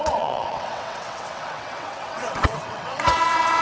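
A basketball bounces on the hardwood court over arena background noise. Near the end a short, steady arena horn sounds and cuts off abruptly.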